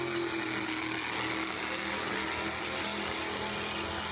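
Drag racing car's engine running hard as the car makes its pass down the strip: a loud, steady engine note that dips slightly in pitch in the first second.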